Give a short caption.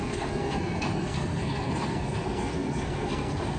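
Bizon Z056 combine harvester with a Renault engine, running steadily under load while harvesting wheat.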